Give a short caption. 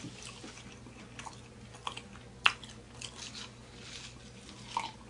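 Close-miked chewing of chili cheese fries with pork belly.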